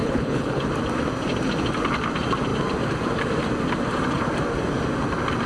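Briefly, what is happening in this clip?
Strong wind buffeting the microphone on the deck of a sailboat in heavy seas, with waves rushing and breaking along the hull. It is a loud, steady rushing noise with no clear engine note.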